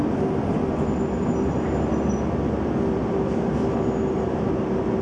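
Interior noise of an Orion VII Next Generation CNG transit bus under way: its compressed-natural-gas engine and road noise make a steady drone with a steady hum running through it.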